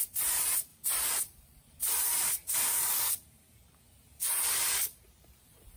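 Air-powered paint spray gun spraying paint onto brake calipers in six short trigger bursts of hiss, each about half a second long, with a longer pause before the last.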